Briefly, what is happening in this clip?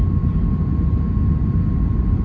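Steady low rumble of engines and airflow inside an Airbus A320's cabin during the descent on approach, with one steady high whine running through it.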